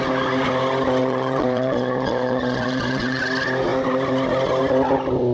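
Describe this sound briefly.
BMW E30 drifting.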